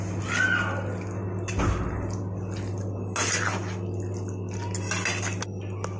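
A metal spatula scraping and clinking against a steel pan as thick mixed vegetables in masala are stirred, in a few separate strokes.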